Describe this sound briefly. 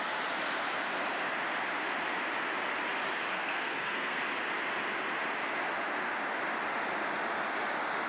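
Ouzoud Falls, a large waterfall pouring down a cliff into its pool: a loud, steady, unbroken rush of falling water.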